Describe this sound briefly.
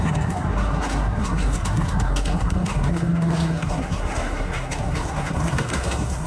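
Engine of a moving road vehicle running steadily, with road and wind noise, heard from on board.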